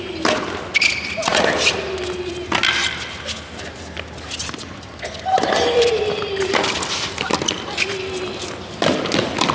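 Tennis rally on a hard court: the ball is struck by rackets with sharp pops, roughly one to a second and a half apart, with a quieter gap in the middle. Faint falling tones sound between some of the hits.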